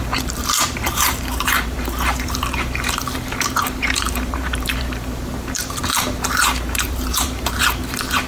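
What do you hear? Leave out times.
Close-miked chewing of a barbecue pulled-pork sandwich and chips.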